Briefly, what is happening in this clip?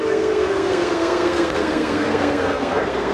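A pack of 1000 cc superbikes racing past at high revs, several engine notes overlapping and sliding down in pitch while the sound grows louder.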